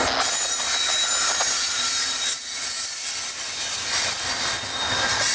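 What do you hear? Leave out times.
Norfolk Southern locomotive's air horn sounding a chord.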